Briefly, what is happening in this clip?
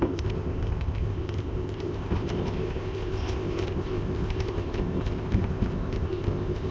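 Wind rumbling on the microphone of a moving bicycle, over steady road noise with a constant hum and occasional clicks from bumps. Cars and a bus pass close by in slow traffic.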